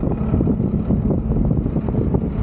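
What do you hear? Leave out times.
Unimog U1300 truck's diesel engine running steadily under way.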